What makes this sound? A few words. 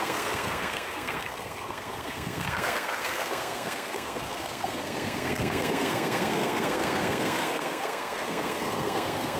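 sea waves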